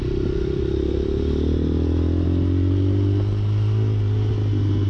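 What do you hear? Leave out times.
Hawk 250 dual-sport motorcycle's single-cylinder four-stroke engine pulling away and running under way, heard from the rider's seat.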